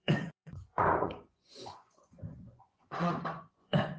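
A man's voice close to the microphone in about six short, sharp bursts rather than running speech, the loudest about half a second in.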